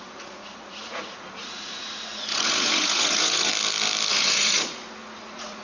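Power drill boring an anchor-point hole into a floor panel, in one burst of about two and a half seconds near the middle.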